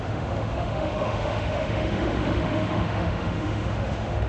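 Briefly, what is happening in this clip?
Cessna turboprop passing overhead.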